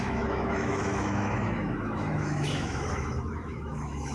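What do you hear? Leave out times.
A motor vehicle passing on the street.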